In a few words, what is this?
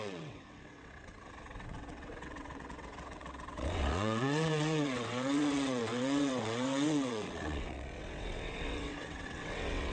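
motorcycle engine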